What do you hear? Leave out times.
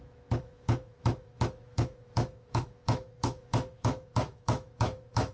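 Claw hammer driving a nail through a catfish's head into a wooden board.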